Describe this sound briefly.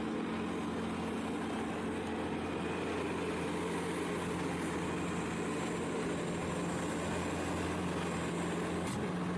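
2015 Bobcat S550 skid steer loader's diesel engine running steadily as the machine is driven and its loader arms raise and lower the bucket.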